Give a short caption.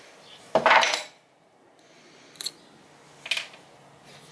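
Small hard objects being handled and set down on a wooden workbench: a few short clicks and knocks.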